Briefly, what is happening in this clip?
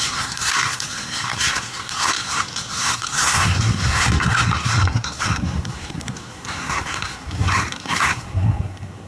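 Plastic gold pan being shaken under water with a load of river gravel and sand.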